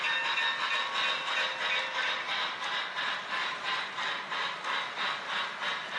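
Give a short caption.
Onboard sound system of an MTH RailKing Union Pacific Big Boy 4-8-8-4 O-gauge model locomotive with Proto-Sound 3.0. A steam whistle blows and steam hisses.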